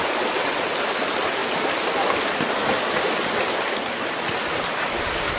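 Shallow stream running over stones: a steady, even rush of water.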